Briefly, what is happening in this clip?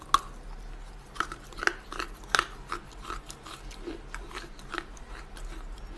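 Smoked Chinese loess clay being bitten and chewed: sharp cracks as the dry clay snaps between the teeth.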